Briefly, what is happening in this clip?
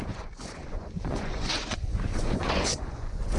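Loud wind buffeting the action camera's microphone while a snowboard slides and carves through deep powder snow, a continuous rush broken by short scrapes.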